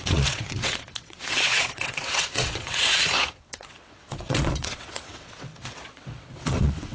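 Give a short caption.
Handling noise from a tennis racket frame being worked on by hand.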